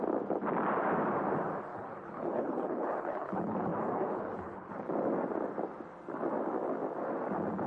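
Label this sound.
fireworks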